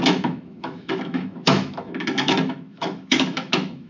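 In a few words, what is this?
spring compressor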